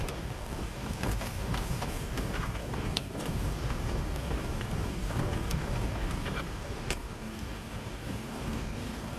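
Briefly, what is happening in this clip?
Jeep Cherokee XJ heard from inside the cab on a wet gravel trail.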